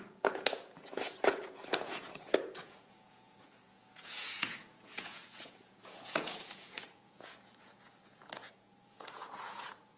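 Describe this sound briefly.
Test leads and plastic accessories being handled in the foam inserts of a hard plastic case: irregular rustling, scraping and clicking.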